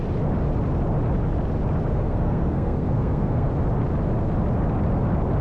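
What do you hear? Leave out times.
Steady low rumble and rush of a motorcycle cruising at constant speed on open road, mostly wind buffeting the bike-mounted camera's microphone mixed with engine and road noise.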